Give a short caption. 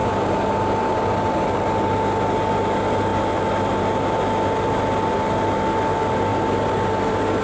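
Steady, loud running noise of the equipment in the machine room of a series 461 electric locomotive: an even machinery drone with a low hum and steady whining tones above it.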